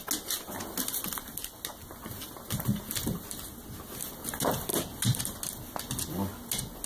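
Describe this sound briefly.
A dog moving about on a hard floor, its claws clicking and scrabbling in quick irregular runs, with a few duller thumps.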